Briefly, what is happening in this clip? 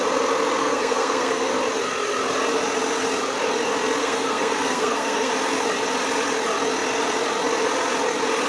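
Hair dryer running steadily on high speed with cool air: an even motor hum and rush of air, held close over wet acrylic paint as it blows the puddle outward.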